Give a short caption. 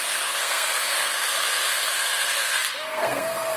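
Steam locomotive 2248, a 4-6-0 ten-wheeler, venting steam from its open cylinder cocks.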